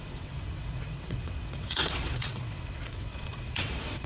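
Fingers and fingernails pressing a sticker strip down onto a paper planner page, giving a few sharp clicks: two about two seconds in, half a second apart, and one near the end.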